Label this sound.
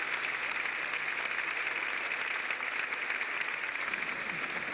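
applause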